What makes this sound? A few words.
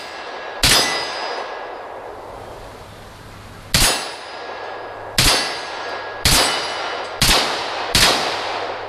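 rifle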